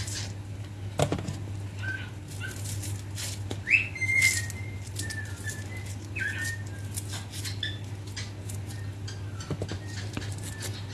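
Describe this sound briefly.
Pet birds whistling short calls that glide up and down, again and again, with sharp clicks and flutters in between, over a steady low hum.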